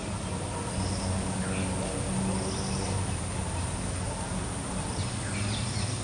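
Outdoor ambience: a few short high chirps over a steady low hum.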